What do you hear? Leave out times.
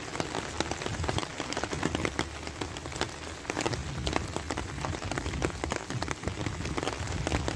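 Steady rain falling on wet pavement and paving stones, with many sharp drop impacts close by.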